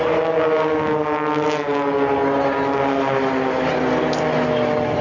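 Propeller engines of a formation of small aerobatic planes passing overhead, a steady drone whose pitch slides slowly downward as they go by.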